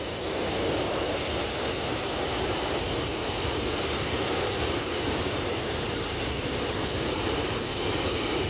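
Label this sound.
freight train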